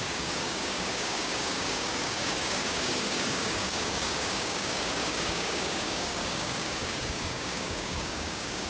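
Man-made waterfall pouring over rockwork, heard close up from behind the curtain of falling water: a loud, steady rush that fades a little near the end.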